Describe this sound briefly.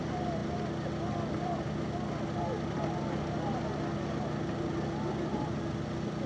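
A steady hum from an idling engine.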